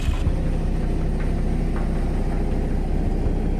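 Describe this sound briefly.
Heavy vehicle's engine running steadily under rattling and clicking.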